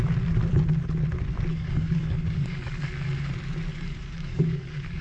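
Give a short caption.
Wind rushing over a chest-mounted camera's microphone while a mountain bike rolls over a dirt trail, with scattered clicks and knocks from the bike over bumps.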